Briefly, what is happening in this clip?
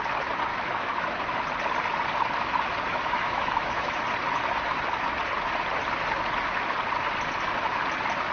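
Small rocky stream splashing over a low cascade: a steady rush of running water.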